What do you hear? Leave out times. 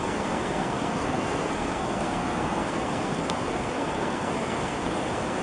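Steady rushing of open river water flowing out below a dam, its surface crowded with drifting pancake ice.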